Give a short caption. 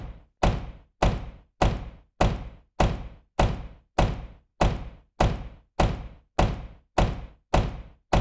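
A car door being shut with a solid, deep thunk. The same slam repeats over and over at a steady, quick pace, each one dying away fast.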